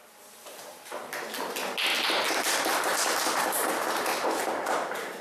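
Audience applauding: many overlapping hand claps that start about half a second in and thin out near the end.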